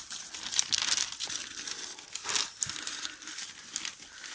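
Dry hay rustling and crinkling in a rabbit hutch, irregular, with a few louder crackles.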